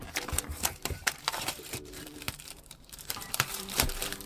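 Cardboard smartwatch box being opened by hand: a run of sharp clicks, scrapes and crackles as the seal stickers are picked and peeled and the packaging is handled.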